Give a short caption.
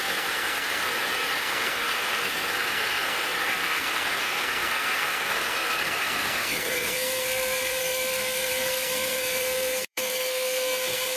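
Diamond core drill boring through a wall with a vacuum dust extractor attached: a loud, steady motor-and-cutting noise.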